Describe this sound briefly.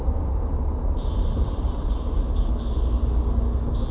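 Road noise inside a moving car, picked up by a dashboard camera: a steady low rumble of engine and tyres, with a higher hiss that comes and goes.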